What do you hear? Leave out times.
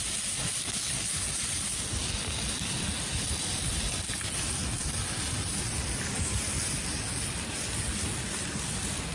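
Sausages frying in a pan over a campfire: a steady hiss full of fine pops and crackles.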